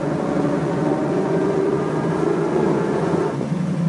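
1928 Graham Brothers truck's engine and drivetrain running as it drives along at low speed. The note steps down about three and a half seconds in.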